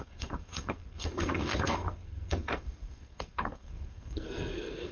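Pages of an old paperback book being flipped: a quick series of soft, papery flicks that stop a little before the end.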